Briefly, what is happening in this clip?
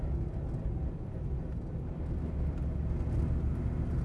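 Land Rover 90's Rover V8 engine running under way, heard from inside the cab with road noise.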